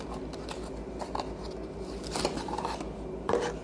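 Small clicks and taps of packaged items being handled, with a sharp snap about three and a half seconds in and a smaller one just before the end.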